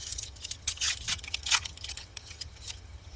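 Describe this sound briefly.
A baseball card pack's foil wrapper being torn open and crinkled.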